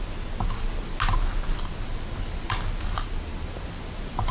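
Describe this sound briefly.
A few faint computer mouse clicks, spaced irregularly over near-silent room tone.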